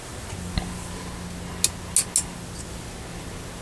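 A handful of small, sharp clicks and taps from the metal cassette-holder assembly of a Tascam 122mkII cassette deck as it is handled and loosened for pivoting, the loudest a quick pair about two seconds in.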